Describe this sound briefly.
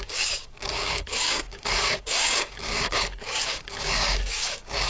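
Round file rasping across the cutters of a 3/8-pitch chainsaw chain on a Stihl MS661's bar, sharpening the teeth by hand.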